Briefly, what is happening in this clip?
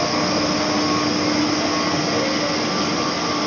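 Escalator running: a steady mechanical hum with a held low tone and an even rushing noise, heard from on the moving steps.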